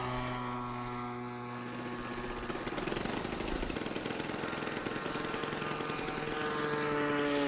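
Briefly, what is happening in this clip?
Propeller engine of a radio-controlled aerobatic model airplane making two low passes, its pitch falling as it goes by each time.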